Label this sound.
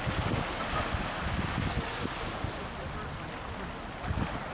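wind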